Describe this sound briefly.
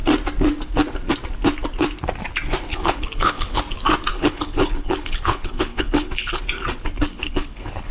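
Close-miked eating sounds: chewing single-clove garlic and biting into whole shell-on prawns. Wet chewing with constant crackling and crunching, and a few louder crunches.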